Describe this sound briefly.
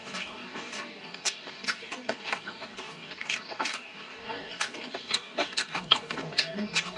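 Close-up eating sounds: a person chewing and smacking mouthfuls of rice with spicy fried meat, with many sharp irregular clicks from the mouth and from chopsticks against a ceramic bowl.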